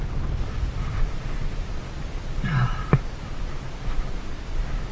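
A steady low rumble of wind on the microphone while climbers scramble over rock, with a short vocal sound from a climber about two seconds in, followed at once by a single sharp click.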